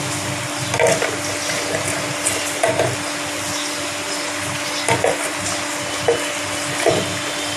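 A handful of short, sharp taps of a steel spoon against the pan and its contents as cardamom powder is added to the dal and jaggery, heard over a steady low hum.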